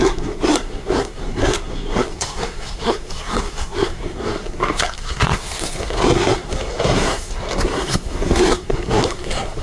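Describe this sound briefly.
Close-miked crunching and chewing of frost-covered frozen food, with a dense run of crisp bites and crackles.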